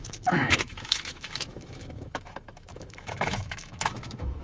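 Keys jangling, with scattered light clicks and rattles, as keys are handled in a vehicle's cabin. A low hum comes in near the end.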